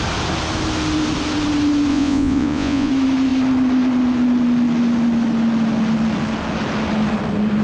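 Superbike engine running with heavy wind rush on the microphone, its note falling slowly and steadily as the revs drop.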